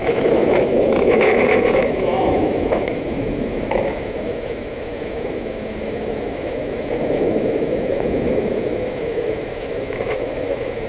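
Indistinct voices over a loud, steady rumbling noise, with a few sharp clicks scattered through.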